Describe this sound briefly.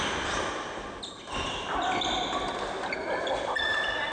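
Badminton rally on a wooden court.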